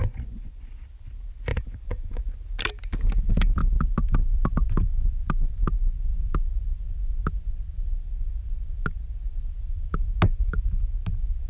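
Wind buffeting a GoPro camera's microphone: a loud, fluctuating low rumble, with sharp irregular clicks and knocks that come thick about one and a half to four and a half seconds in and then more sparsely.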